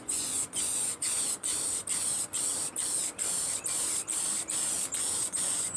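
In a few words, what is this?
spray can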